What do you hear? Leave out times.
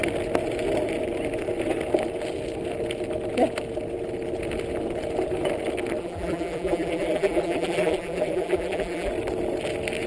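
Bicycle rolling along a gravel trail: tyres running over gravel and leaves with scattered small rattles and clicks, over a steady hum.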